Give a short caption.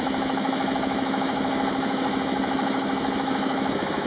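Maize grinding mill running: a single-cylinder stationary engine chugging steadily with a fast, knocking pulse while the mill grinds maize. The tone of the machinery changes abruptly several times.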